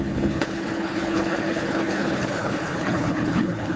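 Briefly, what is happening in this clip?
Air-cooled Kawasaki Z1000 inline-four engine heard from the rider's position.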